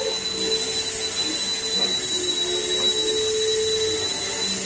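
Steady whirring machine noise, a constant hiss with a thin high-pitched whine running through it, unchanging throughout.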